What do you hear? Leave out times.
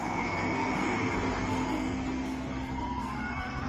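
Diesel engine of a Kirovets K-702 wheeled tractor running steadily under load while it pushes sand with a front dozer blade.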